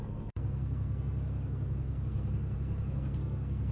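Peterbilt 389 glider's diesel truck engine running with a steady low rumble. It breaks off sharply about half a second in and comes back louder.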